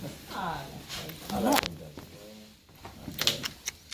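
A man speaking Romanian in short, hesitant fragments, with a few sharp clicks in between.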